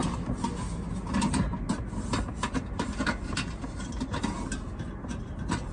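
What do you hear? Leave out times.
Scattered light clicks and knocks from a portable gas stove being handled, its knob and canister worked.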